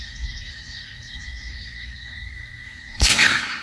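A single shot from a Henry youth .22 lever-action rifle about three seconds in: one sharp crack with a short tail. Before it, birds chirp faintly over a steady high whine.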